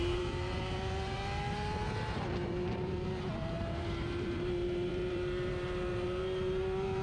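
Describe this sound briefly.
Car engine running hard at track pace, its pitch climbing slowly.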